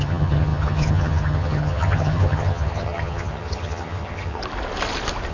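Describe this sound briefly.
River current flowing steadily, an even rush of moving water.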